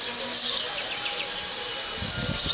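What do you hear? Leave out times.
Small birds chirping, many short high calls.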